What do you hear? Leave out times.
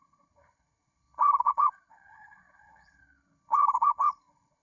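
Zebra dove (perkutut) cooing.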